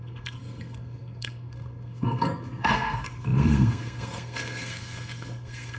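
A short voiced grunt-like sound about two and a half seconds in, with a sharp click, followed by paper towel rustling as hands and mouth are wiped.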